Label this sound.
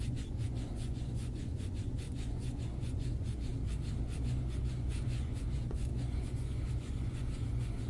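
skin rubbing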